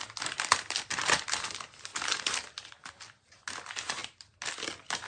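Rustling and crinkling of dry baby wipes being pulled and handled out of their container, in uneven bursts with a couple of short pauses.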